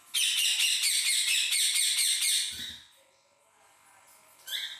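A small dog and a kitten play-fighting: a loud, rapid run of high-pitched squeals lasting about two and a half seconds, then one short squeak near the end.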